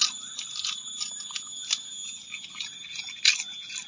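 Crispy snack crunching as it is bitten and chewed, in irregular sharp crackles, the loudest about a quarter of a second, one second, two seconds and three and a half seconds in. A steady high whine runs underneath.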